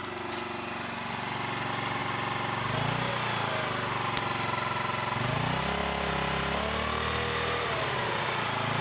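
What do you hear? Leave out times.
SYM Mio 50 scooter's 50 cc engine running and being revved over and over with short throttle blips, the pitch climbing and falling each time.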